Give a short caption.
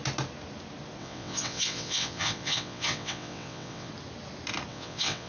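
Small Phillips screwdriver undoing the two screws that hold down the cooling fan of a Dell Inspiron 15 5502 laptop: irregular sharp light clicks in three short clusters.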